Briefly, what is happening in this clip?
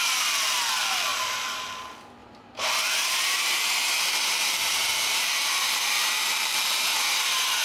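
Hitachi electric tapping drill running free with no load, a steady motor whine over hiss, while its speed dial is turned up toward the top setting.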